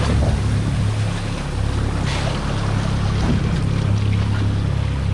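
Low steady hum of a boat's engine running, with wind and water noise over it.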